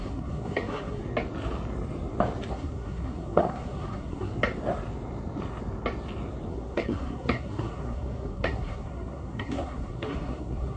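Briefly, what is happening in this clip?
A spatula clinking and scraping against a large aluminium pan as moist chopped meat is stirred.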